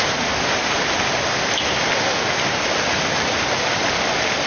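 A steady, even rushing hiss of outdoor background noise, with no distinct events.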